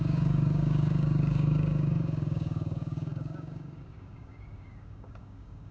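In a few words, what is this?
engine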